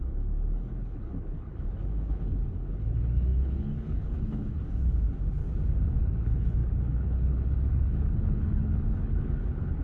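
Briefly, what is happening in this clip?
A car driving on the road: a steady engine and road rumble, with the engine pitch rising and falling as it accelerates and changes gear.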